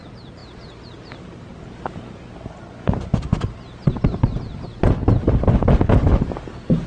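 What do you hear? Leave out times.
A small bird calling in quick runs of short, falling chirps.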